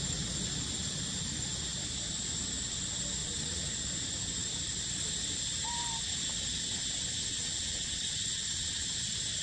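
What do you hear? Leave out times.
Steady high-pitched drone of insects, with a few short soft hoots at intervals.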